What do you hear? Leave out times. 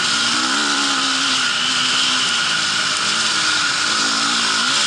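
Dirt bike engine being ridden, its revs rising and falling continually as the throttle is worked, with a steady hiss over it.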